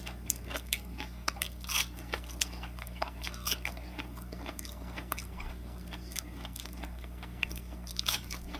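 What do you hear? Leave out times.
Crunchy biting and chewing of crispy deep-fried chicken legs and tater tots: irregular crisp crackles and wet mouth sounds. A steady low electrical hum runs underneath.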